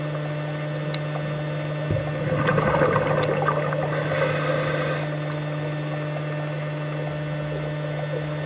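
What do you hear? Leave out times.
Scuba diver breathing through a regulator underwater.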